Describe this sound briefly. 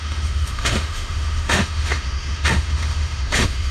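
Digging into dirt to bury a fish.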